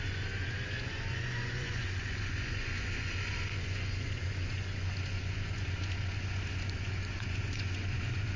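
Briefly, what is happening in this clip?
Motorcycle engines running steadily.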